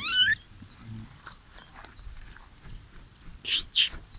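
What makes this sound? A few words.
kitten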